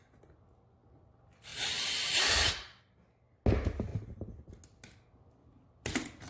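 Makita cordless drill run in reverse for about a second, backing out a terminal screw on an electrical outlet, with a high motor whine. A sharp click and light rattling follow as the outlet and screw are handled, and two short scraping knocks come near the end.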